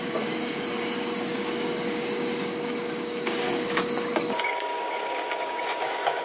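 Sped-up recording of an industrial robot arm at work: a faint steady mechanical hum with one held tone and a few small clicks. About two-thirds of the way through, the tone jumps up about an octave as the playback speed doubles.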